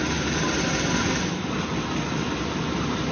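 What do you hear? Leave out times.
Diesel-electric locomotive CC 203 (a GE U20C type) running as it pulls a passenger train out of the station, with wheel and rail noise.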